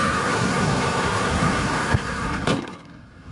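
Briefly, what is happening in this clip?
Ford F-150 pickup engine idling steadily, heard close up in the open engine bay.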